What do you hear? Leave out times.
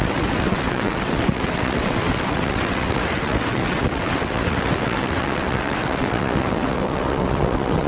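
Ducati Multistrada riding on the open road: heavy wind rush on the microphone over the V-twin engine running underneath.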